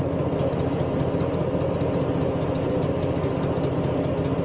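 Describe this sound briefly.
Ferret scout car's Rolls-Royce six-cylinder petrol engine running steadily.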